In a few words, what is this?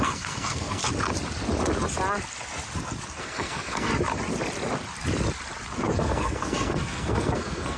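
wind noise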